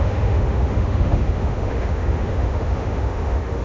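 Izuhakone Railway 3000 series electric train rumbling away into the distance, a low steady rumble slowly fading.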